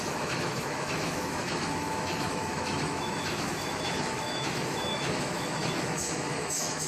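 Automatic double-layer, four-line plastic bag making machine running: a steady, dense mechanical clatter of rollers and feed. A faint high tone pulses on and off for a couple of seconds around the middle.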